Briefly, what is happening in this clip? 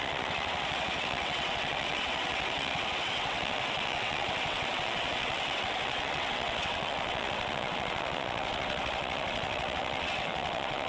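Murray riding lawn tractor's swapped-in 16.5 hp engine running loudly and steadily, with a fast, rattling beat.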